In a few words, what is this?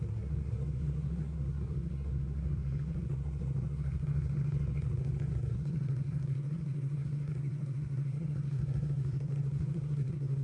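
motorcycle engine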